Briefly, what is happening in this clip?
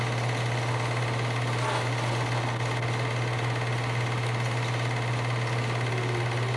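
8mm film projector running: a steady mechanical whirr and clatter with a strong low hum, unchanging throughout.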